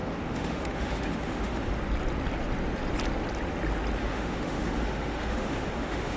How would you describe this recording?
waltherpark, vogelweide, fm vogel, bird lab mapping waltherpark realities experiment III, soundscapes, wiese, parkfeelin, tyrol, austria, walther, park, vogel, weide, flussgeräusch, fluss, innufer, wellen, autos, motorrad anpruggen, st.